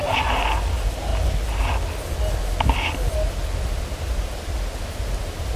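Wind buffeting a camera microphone, a steady low rumble, with faint rustling and a single light click a little before halfway.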